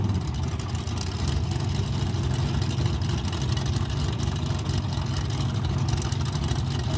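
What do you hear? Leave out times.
Drag-racing mini pickup trucks' engines idling at the starting line.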